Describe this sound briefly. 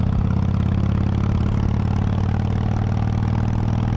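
Harley-Davidson Breakout's V-twin engine running steadily.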